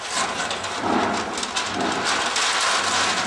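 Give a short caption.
A large paper flip-chart sheet being lifted and folded back over the top of the pad.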